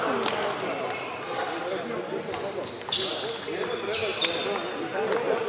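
Table tennis balls clicking on tables and bats in a large hall, over a murmur of voices. A few short, high squeaks come about two and a half to four seconds in.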